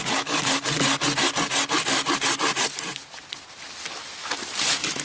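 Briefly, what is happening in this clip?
Small hand saw cutting through a green branch.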